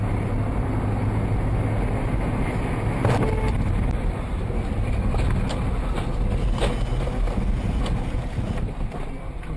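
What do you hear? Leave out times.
Steady road and engine noise of a moving car.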